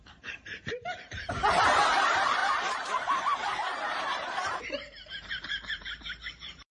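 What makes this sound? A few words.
laughter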